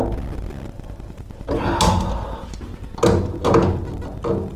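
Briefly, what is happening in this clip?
Irregular metal clicks and knocks of a hand tool working the union nuts on a boiler's new circulation pump as they are tightened.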